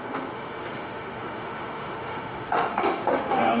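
Metal clinks and knocks as a long axle bolt is fed through a zero-turn mower's front caster wheel and fork, a few sharp strikes coming near the end.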